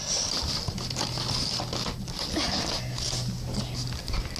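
Toy packaging being worked open by hand: a run of small rustling, scraping and crinkling sounds, with a few louder knocks near the end.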